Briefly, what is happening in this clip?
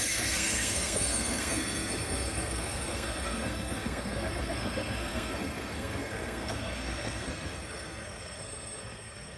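A train passing close by.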